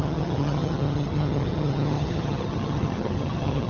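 Wind rushing over the microphone while riding a bicycle, mixed with tyre noise on the road: a steady, rumbling rush with no distinct events.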